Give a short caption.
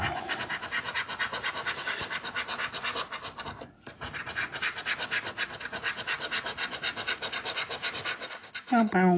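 A coin scraping the latex off a paper scratchcard in quick, repeated strokes.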